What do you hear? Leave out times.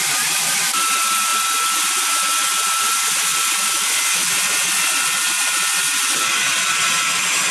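Horizontal band sawmill running its blade through a large log: a steady hiss of the band cutting wood over the motor's running.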